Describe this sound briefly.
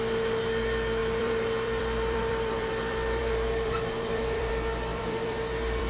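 Power Fist 440/880 lb electric cable hoist running under load as it winches the garage attic lift up: a steady motor whine over a low pulsing hum.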